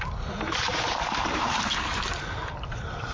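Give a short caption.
Water poured out in three separate pours, splashing into livestock pans.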